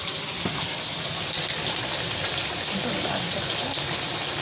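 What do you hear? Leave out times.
Spice paste sizzling and bubbling in a large iron karahi over an open fire: a steady hiss with a few sharp pops. The masala is being fried down before the chicken goes in.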